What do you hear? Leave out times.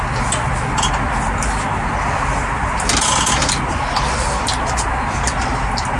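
A glass set down on a wooden table.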